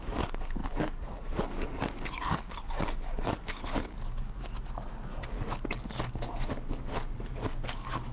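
Close-miked crunching of soft shaved ice being bitten and chewed, a dense run of irregular sharp crunches.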